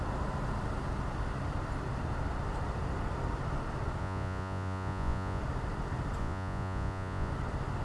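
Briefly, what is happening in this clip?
Car driving on city streets: steady engine and tyre noise with surrounding traffic.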